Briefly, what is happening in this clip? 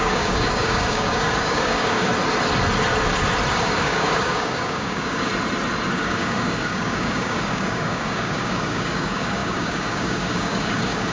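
Merchant Navy class Pacific steam locomotive standing in steam on a turntable, giving off a steady hiss of steam while it is slowly turned.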